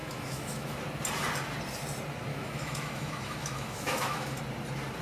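Chef's knife cutting a seared wagyu steak on a steel teppanyaki griddle, the blade scraping across the plate twice, about a second in and again about three and a half seconds in, over a steady low hum.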